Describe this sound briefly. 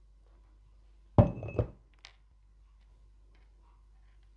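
A plastic bottle of Tacky Glue set down into a glass.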